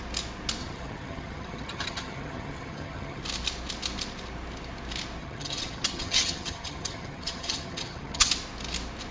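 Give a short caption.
3x3 Rubik's cubes turned fast by hand: quick runs of faint plastic clicking as the layers snap round.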